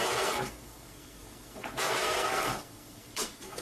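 Bernina sewing machine stitching a skirt hem in two short runs, the first stopping less than a second in and the second lasting under a second about halfway through, with one sharp click near the end.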